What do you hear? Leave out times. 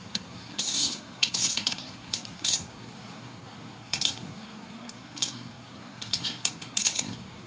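Ratchet wrench clicking in short bursts, with metal tools and bolts clinking, while the cylinder head bolts of a Honda GX110 engine are tightened.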